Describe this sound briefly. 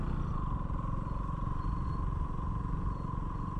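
KTM Duke motorcycle engine running steadily while riding, with a steady whine above the engine note.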